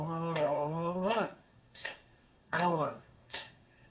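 A man clapping a steady beat, about one clap every three-quarters of a second, while counting the rhythm aloud: the first count is held on one pitch for about a second and a half, then a short count follows near the middle.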